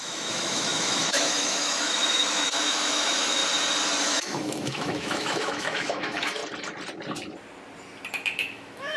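Water running steadily into a plastic tub, then a hand swishing and splashing the foamy shampoo water for a few seconds. Near the end a Persian cat gives one short meow.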